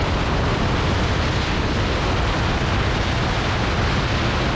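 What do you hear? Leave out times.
Loud, steady wind rush and buffeting over the microphone of an Aprilia motorcycle riding at speed, with the engine's steady drone faint underneath.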